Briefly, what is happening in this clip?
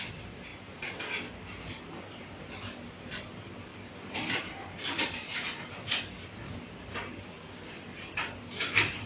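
Dishes and cutlery clinking and clattering on and off, in short scattered bursts.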